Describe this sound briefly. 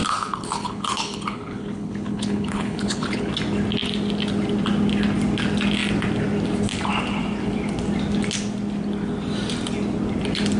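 Close-miked eating of sauce-covered snow crab legs: irregular sharp cracks and snaps of shell being broken by hand, with wet squishing, sucking and chewing. A steady low hum runs underneath.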